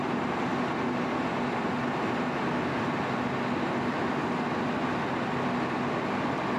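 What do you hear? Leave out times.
Fire apparatus diesel engine running hard to drive its pump or aerial ladder.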